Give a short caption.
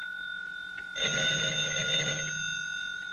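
Old black desk telephone's bell ringing in a repeating pattern.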